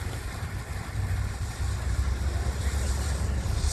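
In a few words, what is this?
firework fountain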